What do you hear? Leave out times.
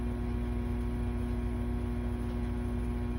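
Steady electrical hum made of several fixed tones, unchanging throughout.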